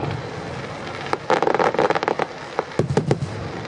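Aerial firework shells going off in a display: sharp bangs at the start, a quick cluster about one and a half seconds in, and several more about three seconds in.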